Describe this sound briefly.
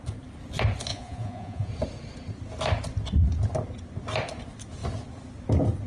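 Paring knife cutting skin-on potatoes.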